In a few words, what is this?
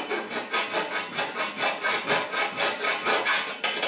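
metal file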